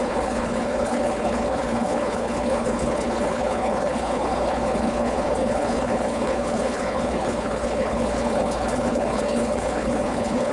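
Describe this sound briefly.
Steady machine hum with several held tones and a low rumble, with faint scattered clicks of keyboard keys as a file name is typed.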